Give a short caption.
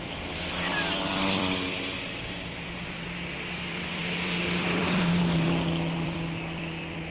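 Diesel farm tractor engine running and revving up and down under load as its front loader pushes into a pile of bricks.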